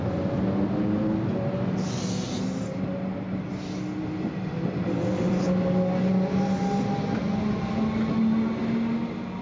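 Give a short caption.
Electric suburban train at the platform: a steady hum from its equipment.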